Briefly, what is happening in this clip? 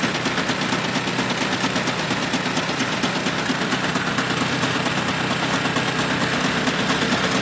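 Engine of a homemade helicopter running steadily under test: a loud, fast, even rattle that holds the same pace throughout.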